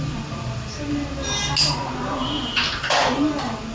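A carrom striker is flicked across the board and clacks into the carrom men. There are two sharp clacks about a second and a half apart, and the second one is louder.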